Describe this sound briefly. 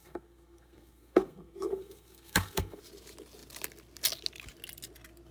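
Raw eggs being cracked by hands in disposable gloves over a glass bowl.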